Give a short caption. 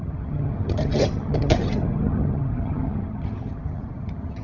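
A metal spoon clinking and scraping against a plate of bean stew while eating: a few separate sharp clinks.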